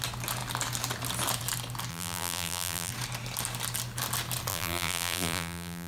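Thin plastic wrapper packets crinkling and crackling as they are handled and torn open, in a quick, irregular run of crackles with a louder crunch about five seconds in.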